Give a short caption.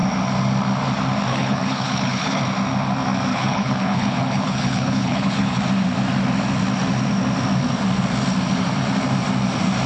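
Four Allison T56 turboprops of a Lockheed P-3 Orion-type aircraft running at taxi power: a steady low propeller drone with a thin high turbine whine on top.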